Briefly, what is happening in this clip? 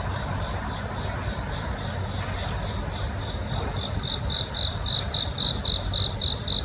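Wild insects singing in chorus.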